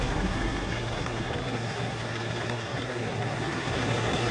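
Vehicle engine running steadily with a low hum.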